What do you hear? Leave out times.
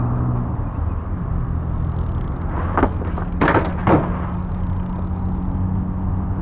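BMX bike riding a concrete skate park ramp: tyre roll swelling and fading as it passes.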